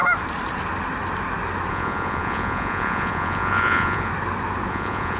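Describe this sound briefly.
Canada goose honking.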